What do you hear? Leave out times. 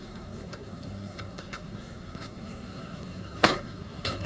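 Mostly quiet.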